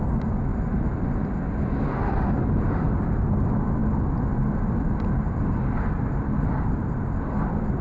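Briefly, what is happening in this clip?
Steady road and engine noise of a car driving at speed, heard inside the cabin.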